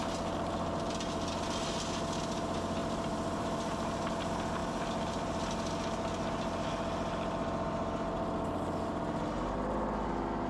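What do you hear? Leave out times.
Machine engines running, their pitch shifting a few times as they are throttled.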